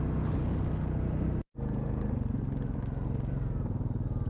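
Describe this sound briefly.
A small vehicle's engine running steadily as it drives along, with a pulsing note.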